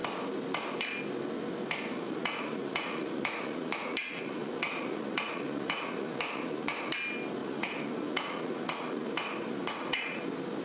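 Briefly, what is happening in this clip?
Hand hammer striking a red-hot steel bar on an anvil in a quick, steady rhythm, each blow with a short metallic ring, as the bar's end is forged into a faceted knob. A steady low rushing noise runs underneath.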